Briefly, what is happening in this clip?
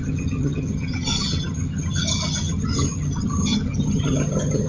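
Vehicle engine running steadily, heard from inside the cab while driving slowly over a rough dirt road, with scattered rattles.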